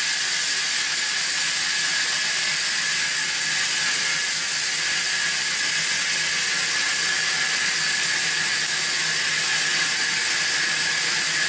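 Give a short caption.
Large band saw ripping a thick wooden plank: a steady, high-pitched cutting noise with a thin, constant whine running through it.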